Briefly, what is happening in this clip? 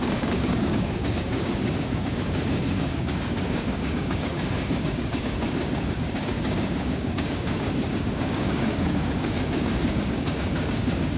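Covered hopper cars of a long freight train rolling past close by: a steady, loud rumble of steel wheels on rail with clacking from the wheels over the track.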